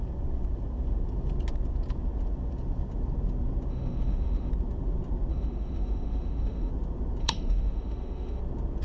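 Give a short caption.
A car's engine and tyre noise, heard from inside the cabin as a steady low rumble while driving.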